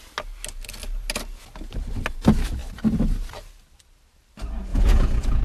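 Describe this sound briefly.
Ignition key handled with a few clicks.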